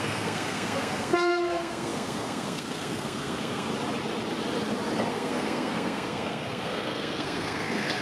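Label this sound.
vehicle horn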